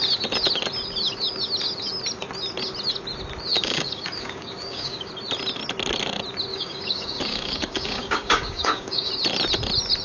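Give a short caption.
A flock of baby chicks peeping continuously, many short high cheeps overlapping into a dense chorus. A few clicks and knocks.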